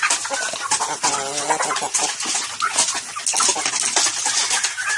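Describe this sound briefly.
A flock of chickens clucking.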